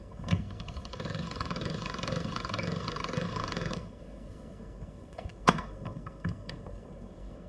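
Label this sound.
pasta machine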